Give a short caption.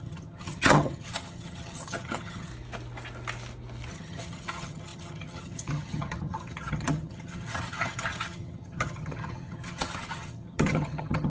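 Plastic baby bottle parts being scrubbed with a bottle brush and soapy sponge over a bowl in a stainless steel sink: scattered clicks, taps and knocks of plastic against the bowl and sink.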